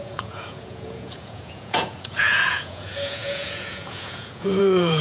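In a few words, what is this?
sigh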